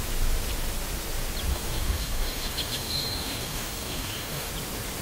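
A small songbird singing a quick trill of about six short high notes, then one held high note, over a low outdoor rumble that fades about three seconds in.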